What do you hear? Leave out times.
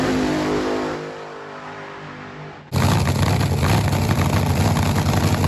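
Supercharged, nitromethane-burning V8 of a fuel altered drag car running loud at full throttle, in three long blasts split by abrupt cuts.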